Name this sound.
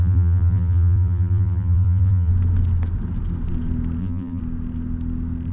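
car engine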